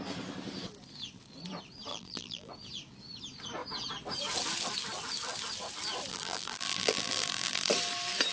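Sliced onions sizzling in hot oil in a steel wok; the sizzle starts suddenly a little under halfway through. From about two-thirds of the way in, a metal ladle stirs and scrapes the onions, knocking the wok several times so that it rings.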